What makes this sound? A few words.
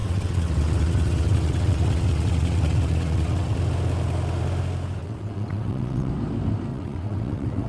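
car engine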